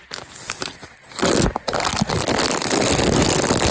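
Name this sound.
plastic bag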